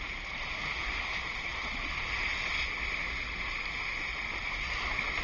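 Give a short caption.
Steady rush of water along the hull of a 29er skiff sailing at speed, with wind noise at the camera.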